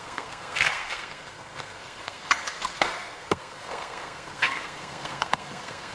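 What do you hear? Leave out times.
A person handling things and moving about in a room.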